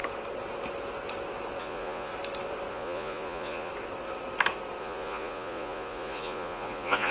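A few sharp computer mouse clicks over a faint steady hum, with a double click about four and a half seconds in and a short rattling run of clicks near the end.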